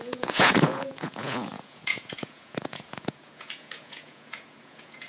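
Toy train cars being handled and knocked against each other and the track: a string of sharp clicks and clacks, loudest about half a second in, thinning out toward the end.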